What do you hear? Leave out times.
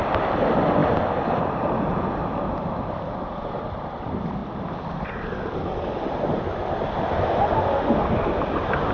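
Water rushing and splashing around a raft tube riding down a water-park flume, with wind buffeting the microphone.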